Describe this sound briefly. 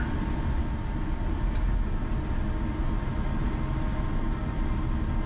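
Airbus A350-900 cabin noise while rolling on the ground after landing: a steady low rumble from the wheels and airframe under a faint steady whine from the Rolls-Royce Trent XWB engines at low power.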